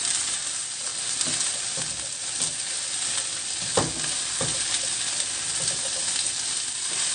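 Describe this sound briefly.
Cut yard-long beans (sitaw) sizzling in hot oil with browned ground pork in a nonstick wok, just after they are tipped in. A wooden spatula stirs them and now and then knocks against the pan.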